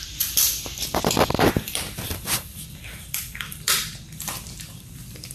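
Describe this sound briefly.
Chihuahua crunching on a cooked chicken bone and nosing crinkly paper.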